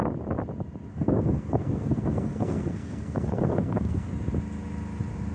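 Wind buffeting the microphone in uneven gusts on the deck of a small sailboat under way in about 16 knots of wind, with a steady low hum underneath.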